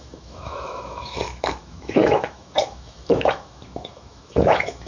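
A person drinking from a mug close to the microphone: a soft sip, then about five gulping swallows roughly half a second apart.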